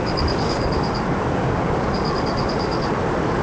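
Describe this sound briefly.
Wind blowing on the microphone: gusty low rumble over a steady hiss.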